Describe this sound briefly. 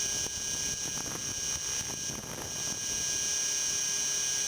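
Align T-Rex 600 ESP electric RC helicopter in flight, heard from a camera mounted on its frame: a steady high whine from the motor and drivetrain over rotor and wind noise.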